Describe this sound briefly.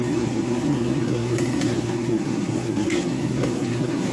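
Breaded shrimp deep-frying in hot oil in a stainless steel saucepan, a steady bubbling sizzle over a steady low hum. A few sharp clicks sound over it.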